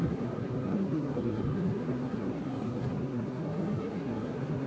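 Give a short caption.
Cabin noise of a Mitsubishi Delica D:5 clean-diesel minivan on the move: a steady low engine drone over road noise, gradually getting quieter.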